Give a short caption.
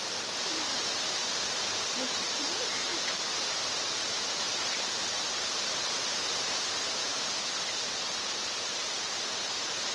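Heavy rain pouring down, a steady, unbroken hiss of falling water.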